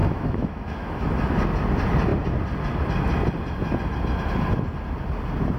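A train rumbling across a steel railway bridge, with a faint rhythmic clatter and a thin high squeal in the middle, heard through heavy wind buffeting on the microphone.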